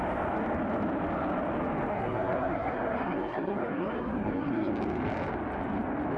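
Jet fighter's engines running at high power as it manoeuvres overhead: a loud, steady rushing roar.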